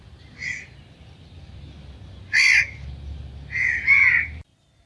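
A bird calling: four short, harsh calls, the loudest about two and a half seconds in and two close together near the end, over a low background rumble. The sound cuts off suddenly near the end.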